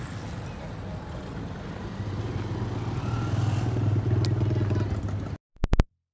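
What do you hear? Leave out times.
Street traffic noise.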